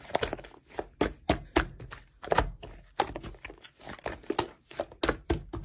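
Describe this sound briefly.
Soft clay being kneaded, squeezed and pressed flat by hand, giving irregular sticky clicks, crackles and soft thuds.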